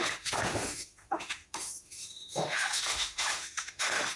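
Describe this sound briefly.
Pages of a large photobook being turned by hand: a series of irregular paper rustles and swishes as the sheets are lifted, flipped and smoothed flat.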